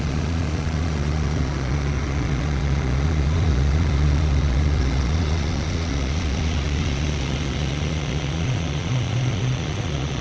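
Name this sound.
diesel engine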